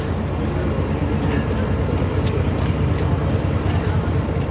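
Passenger train running along the track: a steady, loud rumble of the coach's wheels on the rails, with faint irregular clicks.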